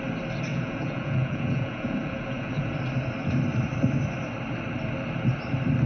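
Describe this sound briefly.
Steady low outdoor rumble with a hiss above it.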